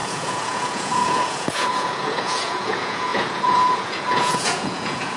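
Vehicle backup alarm beeping, a single high tone repeating about every half second to a second, over steady outdoor background noise. There is a sharp knock about one and a half seconds in.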